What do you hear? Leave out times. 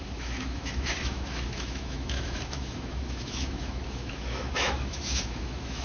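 Hand work on model airplane wing parts at a workbench: light scraping, rubbing and small clicks as pieces are handled.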